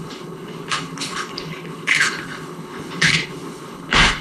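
Eggs being cracked against the rim of a plastic mixing bowl: a few short, sharp taps and shell cracks, with a louder knock about four seconds in.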